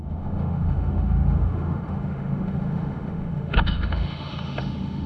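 1992 Volvo 940 Turbo's turbocharged four-cylinder engine running steadily, a low rumble heard from inside the cabin, with a single sharp click a little over three and a half seconds in.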